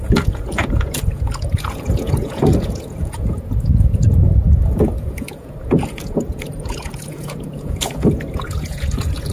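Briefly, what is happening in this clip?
Sea water sloshing against the hull of a small outrigger boat, in low rumbling swells, with scattered small clicks and knocks as a fishing handline is pulled in by hand.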